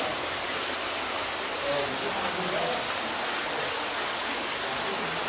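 Steady rushing of a natural stream's flowing water.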